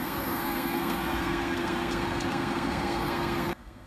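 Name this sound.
computer fan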